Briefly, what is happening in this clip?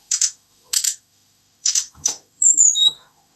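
Brown-chested jungle flycatcher calling.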